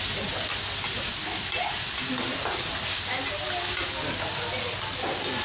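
Chopped cabbage mix for monjayaki sizzling on a teppan hotplate while two spatulas chop and turn it, scraping across the griddle with several sharp clinks.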